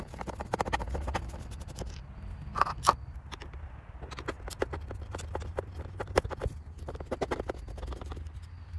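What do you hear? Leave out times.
Small screws being backed out around the edge of a Porsche 944 Turbo's VDO gauge cluster housing with a screwdriver: runs of rapid clicking and scraping.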